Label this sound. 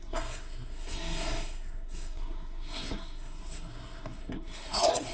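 water tap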